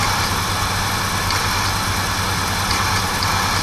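Room tone: a steady low hum under a faint, even hiss.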